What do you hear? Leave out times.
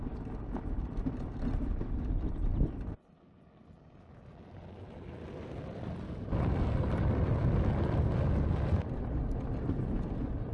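Homemade electric ATV, a Honda quad converted to hub motors, rolling downhill on a gravel track under regenerative braking: tyre and gravel noise with wind, and no engine sound.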